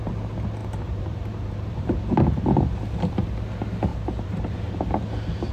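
Scattered light clicks and knocks of hands pushing wire connectors together and handling the plastic of a cassette RV toilet, the loudest knock about two seconds in, over a steady low hum.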